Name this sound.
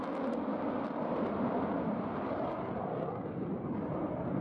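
jet engine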